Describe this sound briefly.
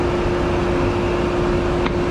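Table-mounted woodworking router running at full speed with a steady high whine over a loud rush of air, spinning freely without cutting, its pitch unchanged.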